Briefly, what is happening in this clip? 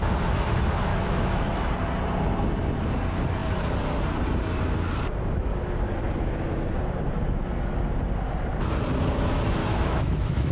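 Motorcycle engines heard from the rider's bike-mounted camera.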